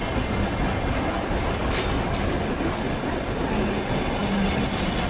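Passenger coaches of a departing express train rolling past close by: a steady running noise from the wheels on the rails, with a few sharp clicks as the wheels cross rail joints.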